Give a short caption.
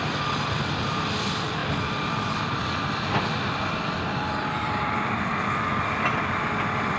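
Hitachi 310 hydraulic excavator's diesel engine running steadily under load as it digs and swings rock into a dump truck, with a few sharp knocks of rock along the way.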